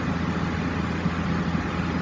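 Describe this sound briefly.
National commercial wall-mounted exhaust fan running steadily: a low motor hum with a few steady low tones under an even rush of moving air.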